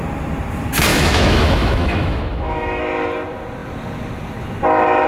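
A 29.5R25 earthmover tire on a three-piece steel wheel, inflated to 150 psi, bursts inside a steel inflation cage: one loud blast about a second in, then the rush of escaping air fades away. A horn-like tone sounds briefly twice after the blast.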